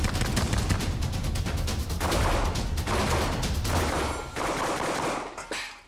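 Beretta 1301 Comp Pro 12-gauge semi-automatic shotgun firing in quick succession, the shots following close on one another and stopping about six seconds in.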